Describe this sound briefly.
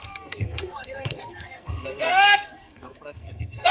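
A man shouting parade-drill commands to a squad.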